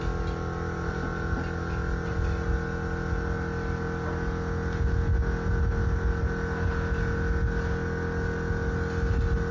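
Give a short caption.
A steady hum made of several held tones.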